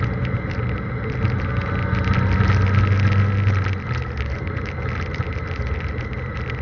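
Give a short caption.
Motorcycle engine running while riding, its pitch rising and falling with the throttle, with wind noise and crackle. The recording is a cheap camera's low-quality audio.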